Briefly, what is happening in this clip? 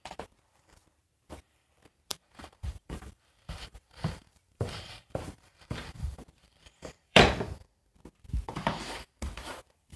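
Scattered knocks and rubbing of a phone being handled while canvas slip-on shoes are moved about on a countertop.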